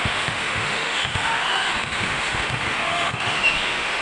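Basketball dribbled repeatedly on a concrete court, a series of short thuds over a steady hiss.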